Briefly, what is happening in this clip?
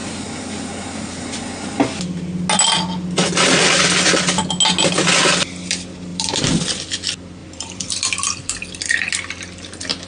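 Dishes and cutlery clinking and knocking.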